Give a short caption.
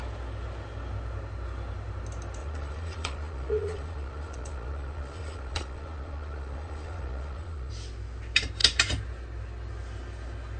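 Steady low rumble.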